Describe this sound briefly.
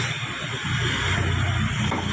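Hammer blows on a metal bar braced against a car's crumpled front wheel arch.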